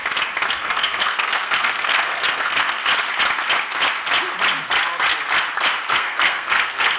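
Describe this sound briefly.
A large theatre audience applauding.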